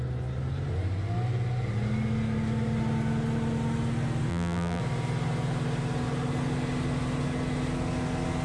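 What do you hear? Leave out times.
Yamaha 300 hp four-stroke outboard motor running under way.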